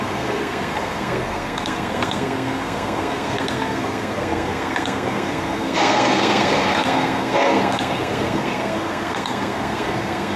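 Computer mouse clicking, a handful of short double clicks spread out, with two brief bursts of noise about five and a half and seven and a half seconds in, the first the loudest.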